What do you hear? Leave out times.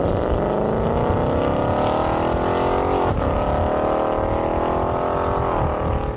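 2018–2023 Ford Mustang GT's 5.0-litre V8 through its factory active exhaust. The car accelerates hard away with the pitch climbing and dropping at two upshifts.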